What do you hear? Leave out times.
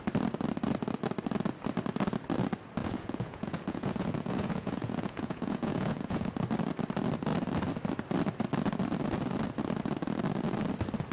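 Fireworks display in a dense barrage: aerial shells bursting and crackling so fast that the bangs run together without a pause.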